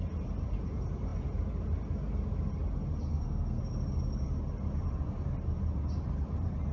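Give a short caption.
Steady low rumble of a car driving slowly along a city street: engine and tyre noise.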